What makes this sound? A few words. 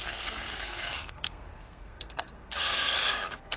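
cordless drill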